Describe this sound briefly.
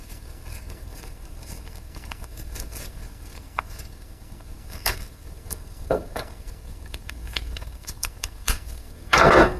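Scattered light clicks and knocks of things being handled, over a low steady hum.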